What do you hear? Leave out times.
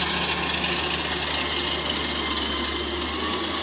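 Diesel engines of a Hitachi wheeled excavator and a tractor running steadily under a low drone, with a high whine that drifts slightly in pitch as the excavator works its arm and bucket.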